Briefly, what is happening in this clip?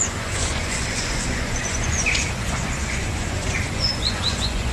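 Small songbirds chirping faintly in the trees: many short, scattered calls throughout, over a low steady rumble.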